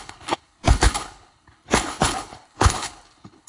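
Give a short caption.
Handgun fired in quick pairs of shots during a practical shooting course of fire.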